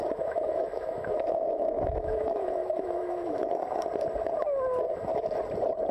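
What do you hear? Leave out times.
Muffled underwater sound picked up by a submerged camera in a river: a steady hum with gurgling, bubbling water and scattered clicks. A few muffled sliding tones come through.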